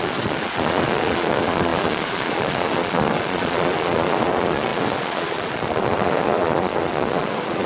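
Steady rushing noise of sea surf mixed with wind buffeting the microphone.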